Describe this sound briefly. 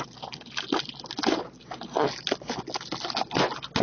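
Clear plastic shrink wrap crinkling and crackling as hands peel it off a sealed trading card box. The crackles and rustles come irregularly.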